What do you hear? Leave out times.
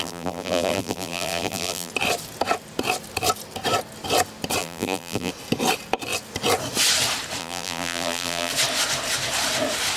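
Wooden pestle working millet in an earthenware bowl.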